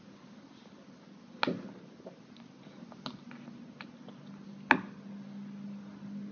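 An orange plastic spoon clicking and scraping against a pink plastic bowl as a toddler feeds himself, with a few sharp clicks, the loudest about four and a half seconds in. A low steady hum comes in over the second half and grows louder near the end.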